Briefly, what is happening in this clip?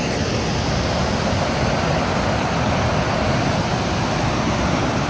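Steady rush of a rocky mountain stream, white water tumbling over boulders.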